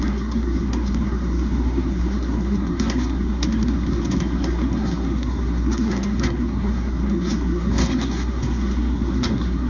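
Steady low hum of aquarium equipment, with scattered light clicks and taps starting about two and a half seconds in, as a softshell turtle climbs the plastic ramp of an above-tank basking platform.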